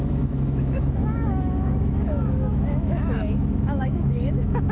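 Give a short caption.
Amphibious tour boat's engine running with a steady low hum, with passengers' voices talking over it.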